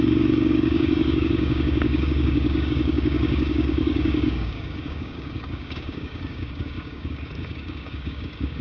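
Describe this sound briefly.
Ducati Monster 795's air-cooled L-twin engine running under way.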